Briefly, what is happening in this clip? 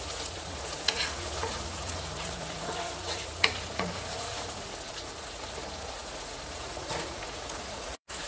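Chopped onion, tomato and grated carrot sizzling steadily in a non-stick frying pan while a wooden spoon stirs and scrapes through them. A few sharp clicks of the spoon on the pan.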